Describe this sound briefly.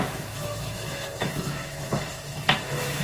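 A wooden spoon stirring thick dinuguan frying in a stainless steel Salad Master skillet: a faint steady sizzle with the spoon knocking against the pan now and then.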